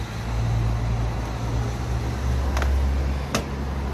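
A motor vehicle engine running, a steady low hum whose pitch shifts down a little partway through, with two short clicks near the end.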